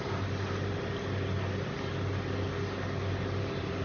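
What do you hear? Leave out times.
Steady low mechanical hum in a small room.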